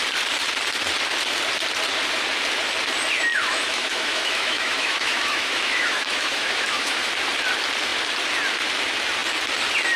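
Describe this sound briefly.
Forest ambience.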